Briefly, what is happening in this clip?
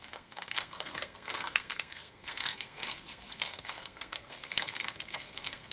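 A trading-card pack's wrapper being opened by hand.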